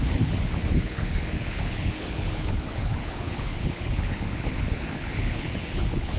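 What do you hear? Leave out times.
Heavy rain falling on a city street, a steady hiss with a low rumble underneath.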